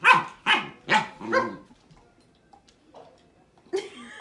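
Puppy barking, four short barks in quick succession in the first two seconds, then a pause.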